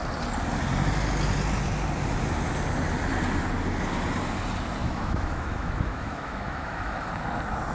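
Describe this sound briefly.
Road traffic: cars and a van driving past close by, the engine and tyre noise swelling and fading as each one passes.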